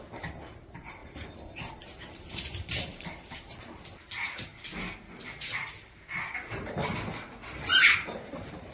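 A dog whimpering with short yips, scattered through, and one sharp, much louder sound about seven and a half seconds in.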